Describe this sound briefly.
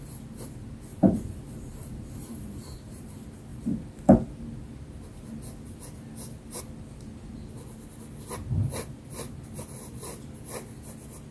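Graphite pencil scratching on sketchbook paper in runs of quick short strokes while shading a drawing, with a few short knocks in between.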